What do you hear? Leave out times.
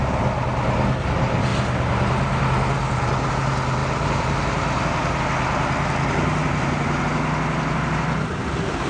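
KAMAZ truck's diesel engine running under load while it ploughs through water and slush over river ice, with the wash of water thrown up by its wheels. The engine note shifts a few times along the way.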